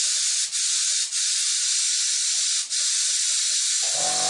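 Compressed air hissing steadily into a rubber glove, inflating it like a balloon, with a few brief dips in the airflow. Near the end a motor starts up with a steady hum under the hiss.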